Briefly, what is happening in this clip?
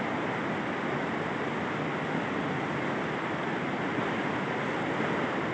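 A steady rushing noise with no pattern or pitch, holding an even level throughout.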